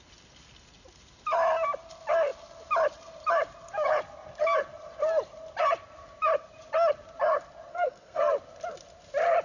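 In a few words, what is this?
beagle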